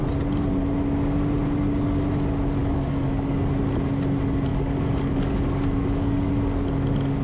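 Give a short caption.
Can-Am Maverick X3 side-by-side's three-cylinder engine running at a steady drone while cruising.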